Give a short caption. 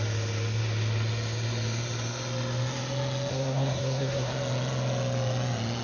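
Diesel pro farm pulling tractor at full throttle, dragging a weight-transfer sled.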